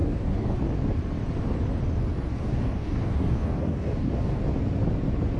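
Loud, steady rush of air buffeting the camera microphone during high-speed wingsuit flight, heaviest in the low end.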